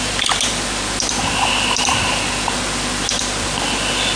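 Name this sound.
computer mouse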